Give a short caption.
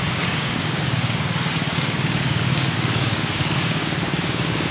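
Steady high-pitched drone of insects, likely cicadas or crickets, over a low steady hum.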